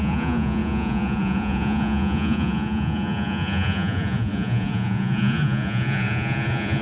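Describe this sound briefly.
Lifted four-wheel-drive truck's engine held at high revs as it plows through a deep water-filled mud pit.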